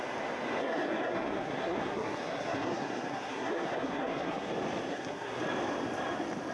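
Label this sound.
jet airliner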